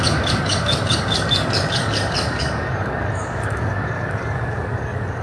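Airbus A321's IAE V2500 jet engines rumbling as the airliner rolls out after landing, slowly fading. A bird's rapid, evenly repeated chirping sounds over it and stops about halfway through.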